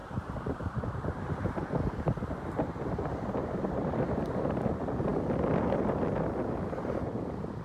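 Wind buffeting the microphone over the steady rush of road traffic crossing the Lions Gate Bridge; the noise swells about three and a half to five and a half seconds in.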